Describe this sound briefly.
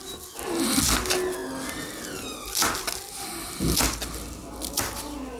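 Kitchen knife chopping fresh coriander on a wooden cutting board.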